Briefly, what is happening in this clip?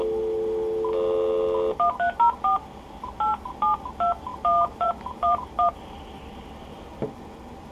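Touch-tone (DTMF) key beeps from a Uniden cordless phone handset, keying digits into an automated phone menu.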